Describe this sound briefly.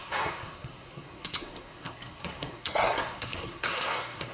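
Alaskan malamute pawing, licking and nosing at a glass door: scattered taps and knocks on the glass with short rubbing and snuffling noises.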